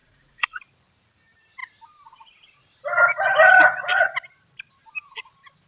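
Helmeted guineafowl calling: a burst of harsh, rapid cackling about three seconds in, lasting about a second and a half, with scattered short chirps and clicks around it.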